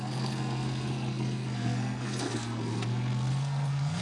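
Oldsmobile sedan engine running open through an exhaust cut off after the Y-pipe, held at steady high revs under full load as the car climbs a steep dirt hill.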